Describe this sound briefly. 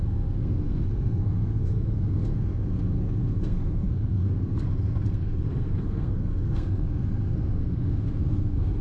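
Boeing 777-300ER's GE90 engines heard from inside the cabin: a steady low rumble.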